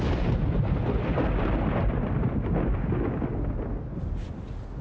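A loud roll of thunder that breaks out suddenly and rumbles on, slowly fading.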